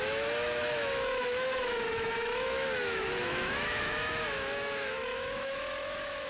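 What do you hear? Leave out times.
Onboard sound of a Shen Drones Krieger FPV quadcopter: several brushless motors and propellers whining together, their pitch rising and falling constantly with throttle during acrobatic flight.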